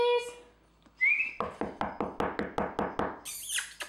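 A person calling puppies with a held, high-pitched call. A rapid, even run of clicks follows, about five a second for nearly two seconds, and a short hiss comes near the end.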